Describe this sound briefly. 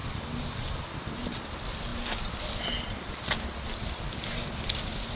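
Rustles and light scrapes of a climber and his gear moving over sandstone rock, over a steady outdoor hiss.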